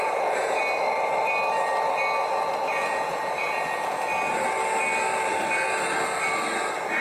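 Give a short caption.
Lionel Santa Fe El Capitan O-gauge model train running past on its track: a steady rumble of motor and wheels.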